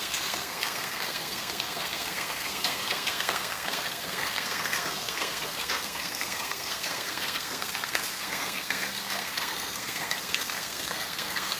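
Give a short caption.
Heavy hail and rain pelting the ground: a dense, steady hiss of rain with many sharp clicks of hailstones striking.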